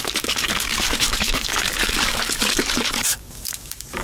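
Plastic makgeolli bottle being opened: the cap is loosened and the carbonated rice wine fizzes and crackles for about three seconds as the gas escapes. A few sharp clicks follow near the end.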